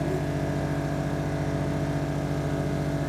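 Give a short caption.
An engine running steadily at an even speed, with a fast, regular throb.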